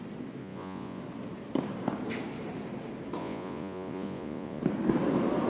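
Tennis balls being struck and bouncing, several sharp echoing pops in a large indoor tennis hall over a steady murmur of voices. The loudest pops come about one and a half seconds in and again about four and a half seconds in, and the chatter grows louder near the end.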